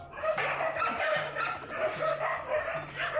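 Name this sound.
dog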